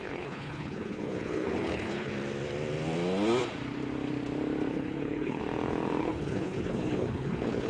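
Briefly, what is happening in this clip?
Enduro motorcycle engines revving hard on the snow track.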